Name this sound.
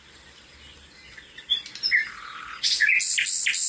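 bird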